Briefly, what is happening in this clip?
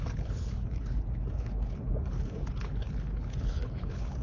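Close-up chewing and biting of a cheeseburger, with crinkling of its foil wrapper and many small clicks and smacks, over a steady low hum.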